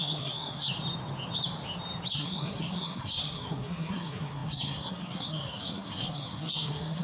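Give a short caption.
Many small birds chirping in quick, short calls, over a steady low rumble.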